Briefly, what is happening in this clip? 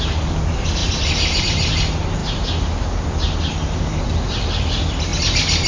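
Birds chirping in short, high notes.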